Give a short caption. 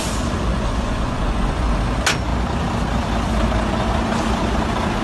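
Heavy diesel trucks running close by as they make a slow turn, their engines giving a steady low sound throughout.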